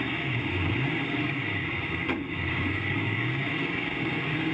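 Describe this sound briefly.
Modified race car's V8 engine heard from inside the cockpit, idling steadily.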